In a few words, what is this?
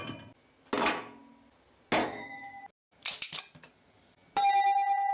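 dishes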